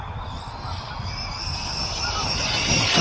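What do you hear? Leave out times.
Losi LST 3XLE brushless electric RC monster truck driving across grass toward the listener. Its motor whine and tyre noise grow steadily louder.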